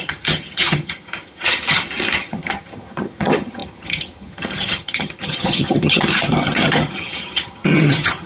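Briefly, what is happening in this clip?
Handling noise: irregular light clicks and knocks as a hand and phone move along the side of a fridge.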